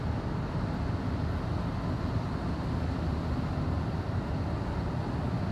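Steady low rumble of a car driving along a road, as heard from inside the cabin.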